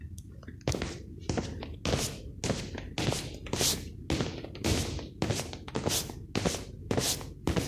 Footsteps - sneakers on concrete (walking)
Footsteps indoors on a concrete floor
concrete, indoors, walk, sneakers, walking, steps, Footsteps